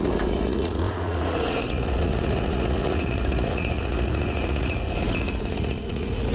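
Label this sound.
chainsaw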